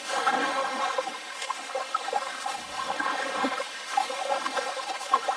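Kayak paddle working the water: splashing and trickling as the blades dip and drip, with a few small sharp clicks.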